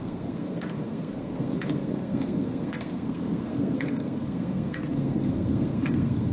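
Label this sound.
thunder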